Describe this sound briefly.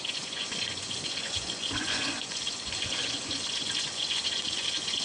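Open wood campfire burning.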